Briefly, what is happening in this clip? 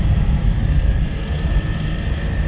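A road vehicle on the move: a steady low rumble of engine and road noise.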